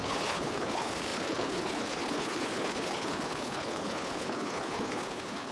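Steady, loud rush of slipstream wind and turboprop engine noise from a PAC Cresco 750 at its open jump door in flight, the airflow blasting the microphone. It eases slightly near the end.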